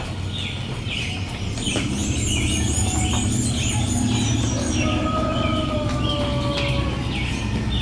Barrio Portal Amazónico, Puerto Guzmán, Putumayo, Colombia - Amanecer en el Portal Amazónico
21 July, ~06:00